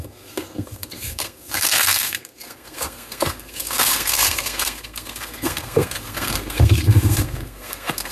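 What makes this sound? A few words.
card pack wrapper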